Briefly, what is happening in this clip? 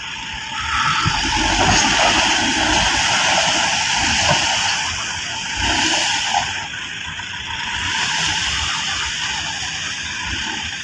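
Dump trucks working on a dirt site, with a rushing noise as they tip soil from their raised beds.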